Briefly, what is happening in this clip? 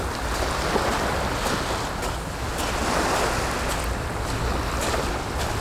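Sea waves washing onto the shore.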